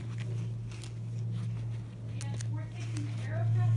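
A few small clicks and crinkles as a fabric repair patch and its paper backing are handled and pressed onto a backpack seam, over a steady low hum. A faint voice comes in near the end.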